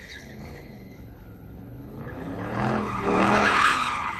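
Dodge Charger doing donuts: engine revving and tires squealing on the pavement, building to a loud rev about three and a half seconds in, then easing off.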